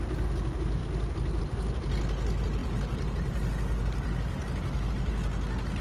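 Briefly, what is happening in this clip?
Single-engine floatplane's engine and propeller running at steady taxiing power.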